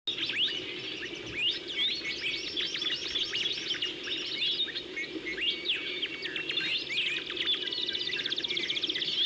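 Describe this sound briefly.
A dense chorus of native Hawaiian forest birds: many overlapping chirps, trills and whistles, with a low steady hum beneath.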